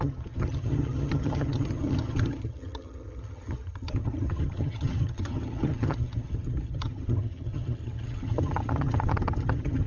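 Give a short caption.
Mountain bike riding fast down a rough dirt singletrack, heard from a camera mounted at the front wheel: a constant low rumble of wind and trail on the microphone, with rapid clicks and knocks as the bike rattles over bumps and roots.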